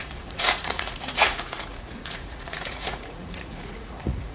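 Trading-card pack wrapper crinkling in a few short rustles as it is peeled off and the cards are pulled out, with a soft thump near the end.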